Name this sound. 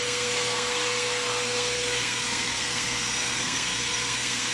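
vacuum cleaner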